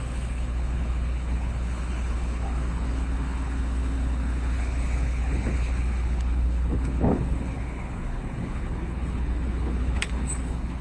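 Steady low rumble of a ship's engines and machinery, heard out on deck with wind on the microphone; it eases off about two-thirds of the way through, with a single knock just before.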